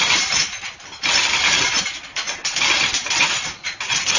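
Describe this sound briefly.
Hand chain hoist being pulled.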